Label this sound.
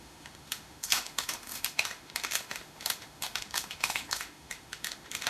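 plastic packaging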